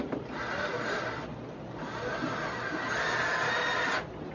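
Cordless drill driving wood screws into pine support boards: two runs, one about a second long and a longer one of about two seconds that stops sharply, each with a thin high motor whine.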